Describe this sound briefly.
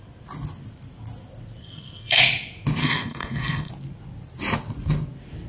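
Dry chunks of multani mitti (Fuller's earth clay) in a stainless-steel bowl being pressed and crushed by fingers: scattered crisp crunches and cracks.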